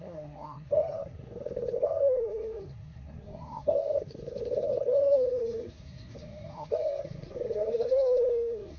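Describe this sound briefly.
White Barbary dove (ringneck dove) cooing repeatedly.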